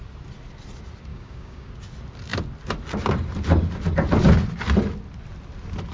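Bench seat of a 1956 VW single-cab truck being shifted and tipped up: a cluster of clunks and knocks in the middle, the heaviest thuds about four seconds in.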